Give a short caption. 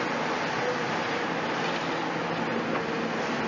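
Caterpillar demolition excavators working rubble.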